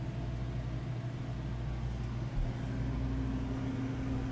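Steady low mechanical hum of machinery aboard the boat, with a soft bump about halfway through and a higher steady tone that joins after it.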